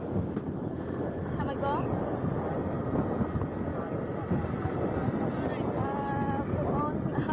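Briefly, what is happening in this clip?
A motorbike running along a dirt road, heard as a loud, steady wash of wind on the microphone mixed with engine and road noise.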